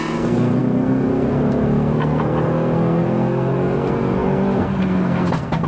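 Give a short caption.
Modified Mini JCW Challenge 210's turbocharged four-cylinder engine pulling under acceleration, its note rising steadily.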